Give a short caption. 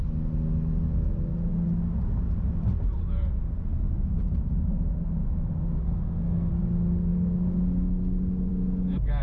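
BMW E46 M3's inline-six engine heard from inside the cabin while driving, over road noise.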